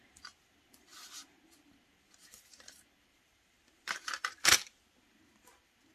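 A wooden alphabet rubber stamp and a VersaFine ink pad being handled: faint rustling, then a quick cluster of sharp taps and clicks about three and a half seconds in, the last one the loudest.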